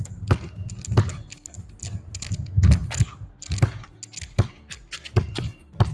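Basketball dribbled hard on a concrete court, bouncing repeatedly about once or twice a second, with sneakers tapping and scuffing on the concrete between bounces.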